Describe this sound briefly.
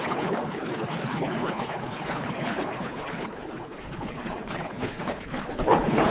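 A herd of animals running through shallow water.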